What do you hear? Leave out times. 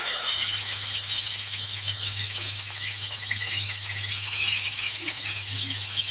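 Chicken wings sizzling in hot oil in a frying pan, a steady hiss.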